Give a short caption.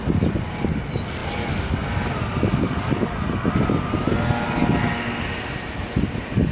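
Electric motor and propeller of a small RC model plane, a high thin whine that swoops up and down in pitch as the throttle and the plane's passes change. Gusts of wind buffet the microphone underneath.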